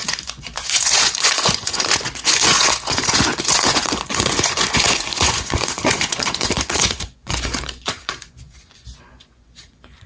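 Foil wrapper of a Donruss football card hanger pack being torn open and crinkled as the cards are pulled out. The crackling runs for about seven and a half seconds, then drops to a few faint rustles.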